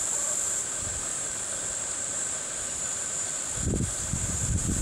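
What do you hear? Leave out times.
Steady high-pitched buzzing drone of insects singing in the summer heat, unbroken throughout.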